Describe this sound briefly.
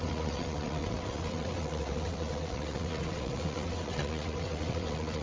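AVR potato harvester, fitted with an onion pickup roll, running as it lifts onions: a steady low engine drone under the running conveyor webs, with a steady whining tone.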